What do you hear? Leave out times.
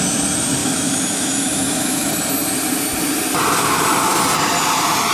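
Small turbine engine of a radio-controlled Hawk model jet running on the ground.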